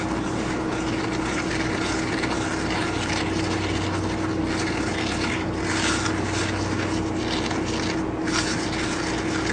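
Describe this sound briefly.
Wooden skewer stirring sawdust into melted paraffin wax in a paper cup: soft, irregular scraping and rubbing, over a steady low hum.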